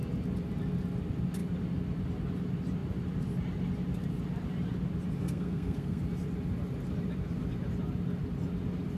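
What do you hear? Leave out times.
Steady cabin noise of an Airbus A319 in flight, heard from a window seat over the wing. The engines and airflow make a deep even rumble, with a constant low hum running through it.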